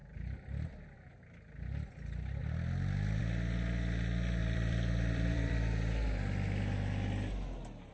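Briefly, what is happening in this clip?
Kioti CK2610 compact tractor's diesel engine revving up and easing off again several times as it works, its pitch and loudness rising and falling in long swells.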